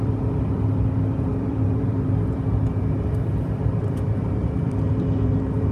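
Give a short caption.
Cabin noise of a Bombardier CRJ-700 regional jet climbing after takeoff: its two rear-mounted General Electric CF34 turbofans and the airflow make a steady drone with a few steady hum tones, the low hum loudest.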